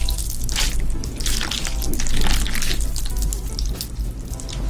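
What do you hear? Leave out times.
Chopsticks stirring and lifting sticky, sauce-coated Chapagetti black-bean noodles on a ceramic plate: wet squelching with many small, irregular clicks and smacks.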